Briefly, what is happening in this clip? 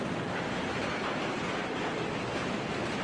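Rail tank cars of a freight train rolling past close by: a loud, steady rumble of steel wheels running on the rails.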